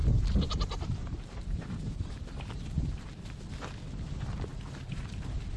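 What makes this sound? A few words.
goat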